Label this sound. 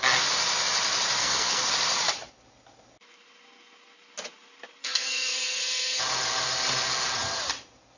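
cordless drill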